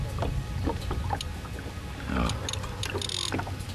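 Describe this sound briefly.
Spinning reel and tackle clicking and ticking as a wels catfish is played at the side of a boat, with five or six short splashy hisses as the fish thrashes at the surface.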